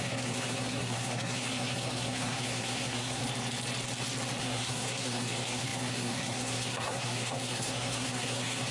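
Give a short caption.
Chicken wings frying in a stainless steel skillet on a gas range: a steady sizzle over a constant low hum.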